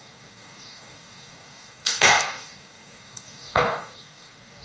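Hand-held metal cherry pitter punching the stones out of white cherries: a few sharp clicks, the loudest a double click about two seconds in and another just before four seconds.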